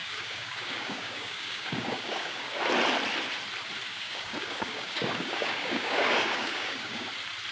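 Water splashing and sloshing as swimmers paddle through a pool, with louder splashes about three seconds in and again around five to six seconds.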